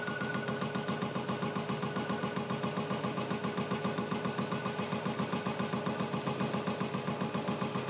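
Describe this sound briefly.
Metal lathe running with a rapid, regular knocking as the carbide turning tool takes an interrupted cut, machining a flat of a square drive.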